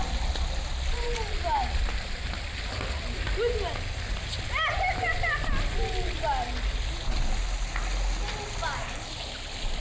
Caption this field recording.
A water fountain at the beginning of the towns small traffic free zone. The sound of the water and children running around, screaming in local tongue and playing catch me. Recorded in the early evening on a warm windy summer day. Clervaux, Springbrunnen, Ein Springbrunnen am Beginn der Fußgängerzone der Stadt. Das Geräusch von Wasser und rennenden Kindern, im lokalen Dialekt rufend und Fangen spielend. Aufgenommen am frühen Abend an einem warmen windigen Sommertag. Clervaux, jet d’eau, Une fontaine qui crache son jet à l’entrée de la zone piétonne de la ville. Le bruit de l’eau et des enfants qui courent, s’interpellent dans le dialecte local et jouent au chat et à la souris. Enregistré tôt le matin, un jour d’été chaud et venteux. Projekt - Klangraum Our - topographic field recordings, sound objects and social ambiences